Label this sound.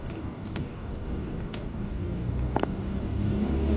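cat eating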